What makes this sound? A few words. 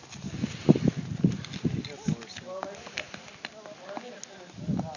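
horse hooves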